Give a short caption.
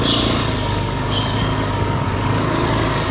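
A steady low mechanical drone, like a running engine, with short high-pitched chirps scattered over it.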